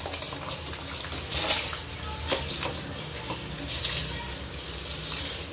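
Washed rice being poured from a steel bowl into a pot of boiling water, with a few short splashes over a steady low hum.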